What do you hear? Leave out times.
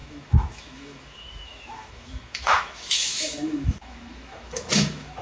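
Hard metal transmission parts being handled and set down on a workbench: a few separate sharp knocks and clatters.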